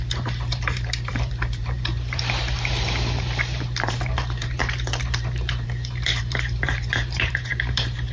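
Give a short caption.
Cat eating wet food from a dish: soft chewing and lip-smacking clicks.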